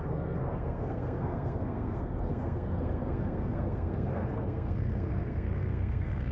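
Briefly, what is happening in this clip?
Belgian F-16 fighter jet flying a display manoeuvre overhead: its turbofan engine makes a loud, steady jet rumble, heavy in the low end, with no breaks.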